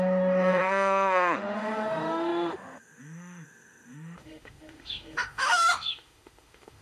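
A cow mooing in one long, loud call that ends about two and a half seconds in, followed by a few fainter calls. From about four and a half seconds in, chickens clucking in short, quick bursts.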